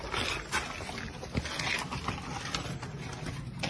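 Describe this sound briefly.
Footsteps crunching on a wood-chip path, an uneven run of short clicks and scuffs.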